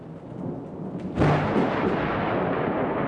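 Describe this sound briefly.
Thunder.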